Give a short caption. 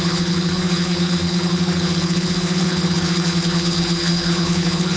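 Q450 quadcopter's motors and propellers humming steadily, heard through the camera mounted on the drone, the pitch wavering only slightly.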